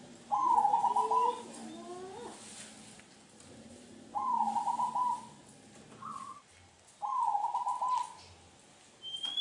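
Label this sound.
dove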